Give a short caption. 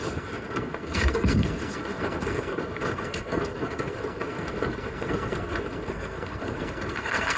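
Small shaker of popcorn seasoning shaken over a cup of popcorn.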